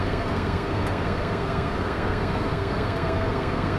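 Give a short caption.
Inside the cockpit of a Cessna Citation CJ3 in its climb after takeoff: the steady noise of its twin Williams FJ44 turbofan engines and the airflow, with a few steady whining tones over it.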